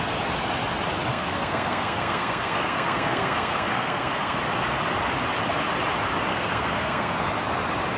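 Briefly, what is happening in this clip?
Waterfall.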